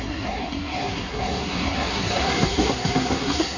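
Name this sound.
freight train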